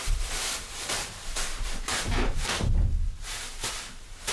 Sound effects > Objects / House appliances
A series of me recording multiple takes in a medium sized bedroom to fake a crowd. Clapping/talking and more atypical applause types and noises, at different positions in the room. Here interacting with different objects and stuff. Recorded with a Rode NT5 XY pair (next to the wall) and a Tascam FR-AV2. Kind of cringe by itself and unprocessed. But with multiple takes mixed it can fake a crowd. You will find most of the takes in the pack.